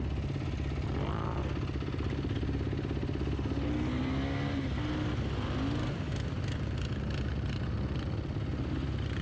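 Off-road vehicle engine running steadily with little change in revs.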